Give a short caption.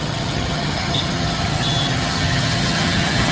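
Heavy diesel trucks passing one after another on a wet highway, their engines running and their tyres hissing through water on the road. The sound swells and fades as each goes by.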